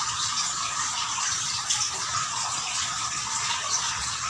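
Steady, even hiss like running or trickling water, with no distinct splashes or knocks.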